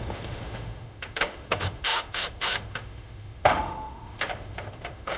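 Irregular clicks, short scrapes and rattles of tools and small parts being handled at an air-conditioning condenser's open electrical panel, with one sharp metallic knock about three and a half seconds in that rings briefly.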